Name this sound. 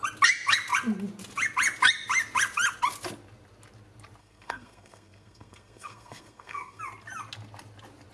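puppies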